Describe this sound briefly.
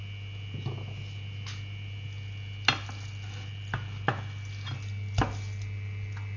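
A handful of short knocks and scrapes as a wooden spatula pushes raw beef off a plastic tray into an oiled nonstick frying pan, over a steady electrical hum with a faint high whine.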